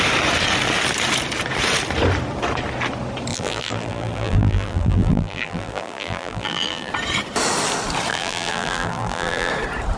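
Small shovel scraping and digging into gravelly ground, scooping up loose granite pebbles, with several sharp knocks of metal on stone about one and a half, three and a half and four and a half seconds in.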